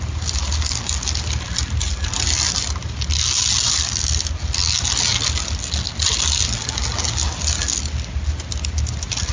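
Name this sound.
fingernail scratching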